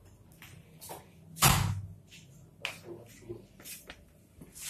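Handling and movement noise as someone walks with a phone: one loud thump about one and a half seconds in, then scattered short scuffs and rustles.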